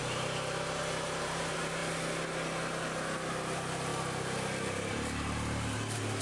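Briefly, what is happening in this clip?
An engine running.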